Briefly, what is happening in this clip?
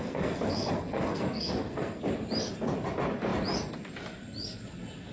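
Hand work at a wall in repeated scraping strokes, each with a short high squeak.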